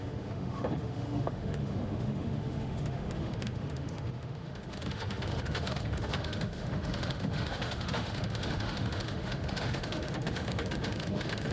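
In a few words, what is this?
motor vehicle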